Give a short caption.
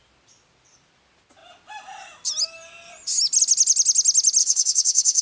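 Male olive-backed sunbird (sogon) singing: long, very fast high trills, repeated several times, with short sharp chirps between them.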